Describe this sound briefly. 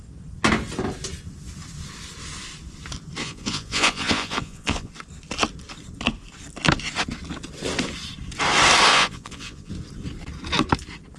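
Pizza sizzling in a cast iron skillet set under a fire.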